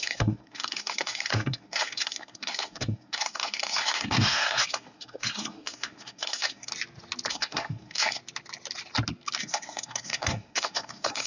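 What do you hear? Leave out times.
Stiff trading cards being flicked through and sorted by hand, with stacks knocked and set down on a wooden table.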